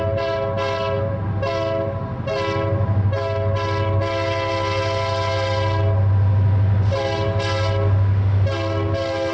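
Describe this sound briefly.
Diesel locomotive air horns sounding a run of long and short blasts, several notes together in a chord, with short breaks between blasts.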